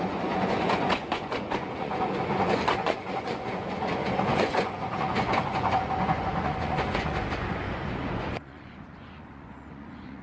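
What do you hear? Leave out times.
Narrow-gauge steam train, locomotive 609.76 with passenger coaches.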